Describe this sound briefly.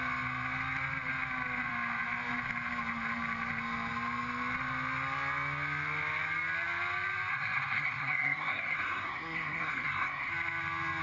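Sport motorcycle engine at track speed, heard from a camera mounted on the bike, with wind rush over the fairing.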